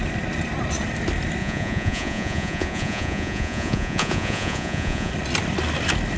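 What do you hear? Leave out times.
Propane jet burner running under a crawfish boil pot, a steady low rumble, with a metal paddle clicking now and then against the aluminum pot and basket as the crawfish are stirred into the boiling water.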